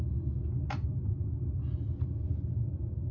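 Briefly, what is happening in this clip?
A steady low rumble.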